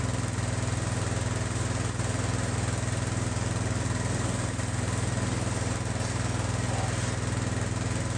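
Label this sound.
pressure washer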